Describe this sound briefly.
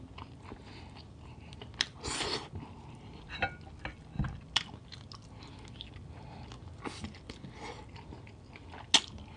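Close-miked chewing, lip smacking and biting as grilled chicken thigh meat is eaten off the bone by hand, with scattered sharp wet clicks and smacks.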